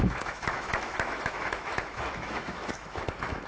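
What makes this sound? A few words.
applause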